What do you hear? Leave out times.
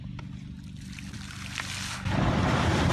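A low rumble.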